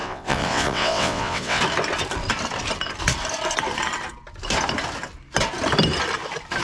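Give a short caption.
Aluminium drink cans and glass bottles clink and clatter against each other as gloved hands rummage through a bag full of them. The clatter goes on almost without a break, with a few short pauses.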